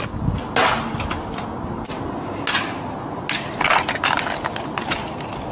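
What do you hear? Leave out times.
Scattered sharp clicks and knocks of handling noise.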